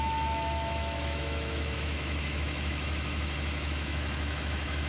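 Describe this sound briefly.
Steady low diesel hum of a stationary passenger train's engine idling.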